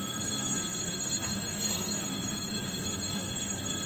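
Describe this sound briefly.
EG2Tv 'Ivolga 2.0' electric multiple unit standing at the platform, its electrical equipment giving a steady hum with several high-pitched whining tones that hold their pitch throughout.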